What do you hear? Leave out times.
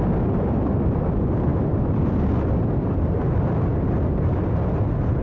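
Jet aircraft engine noise.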